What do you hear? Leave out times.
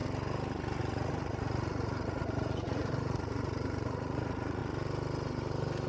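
Engine of a Grillo walk-behind tractor running steadily under load while its rear rotary tiller churns through garden soil.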